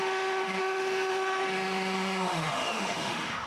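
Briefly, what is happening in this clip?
Electric wood router mounted above a table, running steadily with a high whine.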